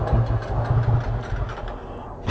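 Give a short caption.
Ducati Streetfighter V4S's 1103 cc V4 engine being started: a short spell of cranking.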